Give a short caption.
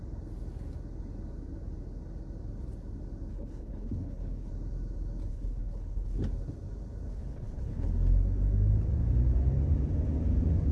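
A car driving on the road, with a steady low rumble of road and engine noise.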